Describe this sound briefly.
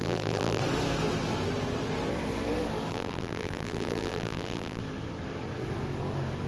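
Several dirt-track race cars' engines running together around the oval, a continuous layered engine sound whose pitch keeps rising and falling as the cars accelerate and lift.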